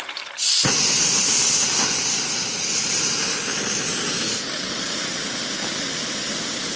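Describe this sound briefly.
Handling of camping gear: rustling and clicking.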